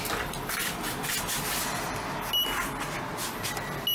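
Lift beeping twice while its doors are held open: two short high beeps about a second and a half apart, over a steady low hum. A few soft footsteps in the first second and a half as someone steps into the car.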